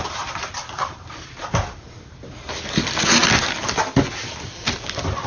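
Cardboard and plastic packaging being handled in a foam-packed shipping box: scattered rustles and light knocks as a cardboard insert is lifted out, with a louder rustle about two and a half seconds in.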